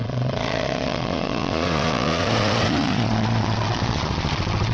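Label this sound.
ATV engine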